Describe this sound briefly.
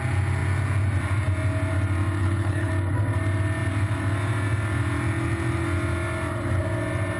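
Triumph Spitfire race car's four-cylinder engine heard from the open cockpit at racing speed, its pitch climbing and dropping repeatedly as it revs up and eases off through the corners.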